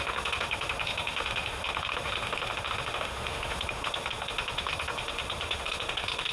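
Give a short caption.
Japanese house bat (Pipistrellus abramus) echolocation calls made audible by a bat detector: a fast, continuous train of dry clicks, like rapid typing.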